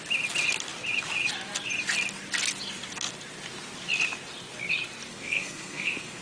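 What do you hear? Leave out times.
An animal calling over and over.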